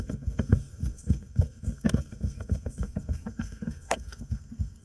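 Hand screwdriver turning a screw down through a kayak hatch ring into the plastic hull: a quick run of small low knocks and creaks, several a second, with a sharper click about two seconds in and again about four seconds in.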